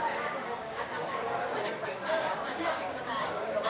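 Several people talking at once: indistinct background chatter.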